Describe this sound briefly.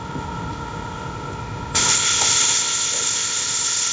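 Stovetop pressure cooker letting off steam.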